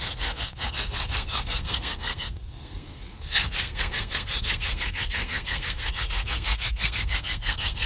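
Wooden hand-drill spindle spun rapidly back and forth between the palms, grinding in the notched hole of a wooden fireboard: a fast rhythmic rubbing, with a break of about a second about two and a half seconds in before it resumes. The friction is heating the board and starting to raise smoke on the way to an ember.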